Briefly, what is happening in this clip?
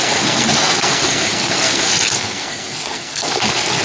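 Shallow rocky stream rushing steadily over stones.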